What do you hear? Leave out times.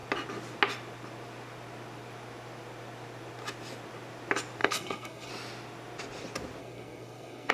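Dishes, pots and metal utensils clinking and knocking now and then as kitchen work goes on.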